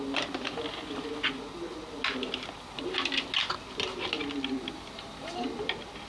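Sharp plastic clicks and rattles of telephone cables and RJ11 plugs being handled and pushed against the back panel of an Orange Livebox Play router, with a low wavering sound underneath.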